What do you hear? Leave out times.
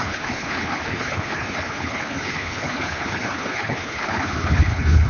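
Torrential rain pouring down in a steady, dense hiss.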